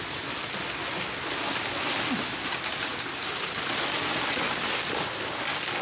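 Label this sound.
palm fronds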